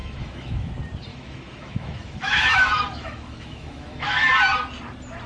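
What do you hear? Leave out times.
Chickens calling.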